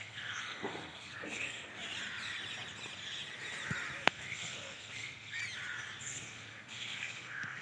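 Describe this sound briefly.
Outdoor bird calls: many short chirps and calls, overlapping throughout.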